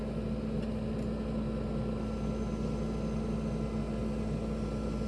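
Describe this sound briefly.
Kubota compact track loader's diesel engine running steadily at close range while the machine inches forward on its tracks.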